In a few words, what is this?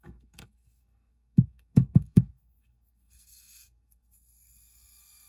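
glue bottle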